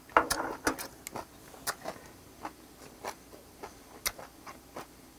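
Close-up mouth sounds of a man chewing a hot mouthful of bird cockle and spinach shabu-shabu: wet clicks and smacks every half second or so, with a brief breathy burst about half a second in.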